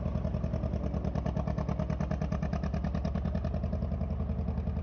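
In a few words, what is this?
tractor engine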